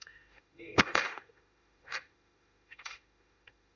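Microphone handling noise: two sharp knocks close together about a second in, then fainter clicks and rustles, over a steady low hum.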